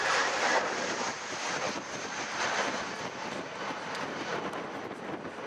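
Airbus A320-232 airliner climbing out after takeoff, its two IAE V2500 turbofan engines at climb power: a steady loud jet rush with a faint high whine over it.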